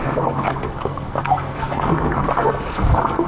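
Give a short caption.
A kayak being paddled: water splashing and dripping off the paddle, with scattered light knocks, over a steady low hum.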